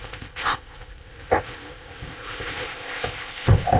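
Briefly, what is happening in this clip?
Foil-faced insulation rustling and crinkling as it is handled and pressed flat against a log wall, with many small irregular clicks and taps. A few sharper knocks stand out.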